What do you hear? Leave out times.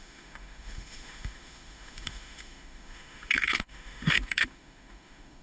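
Snowboard sliding and turning through deep powder snow, a steady swishing hiss under the board, broken by a few sharp knocks.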